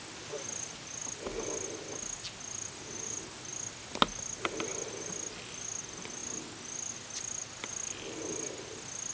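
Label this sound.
insect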